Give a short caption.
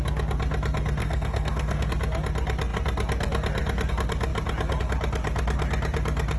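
Antique John Deere two-cylinder tractor engine working under heavy load as it pulls a weight-transfer sled, with a steady, rapid exhaust beat.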